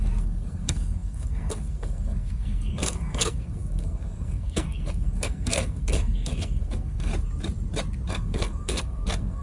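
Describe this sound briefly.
Irregular light clicks and taps of kitchen utensils on a plate as fried tofu and fried lemongrass are handled, over a low steady rumble.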